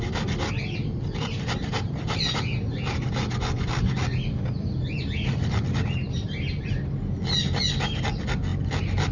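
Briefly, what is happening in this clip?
A carrot being grated on a small hand-held metal grater: runs of quick rasping strokes with short pauses between them. Birds chirp in the background.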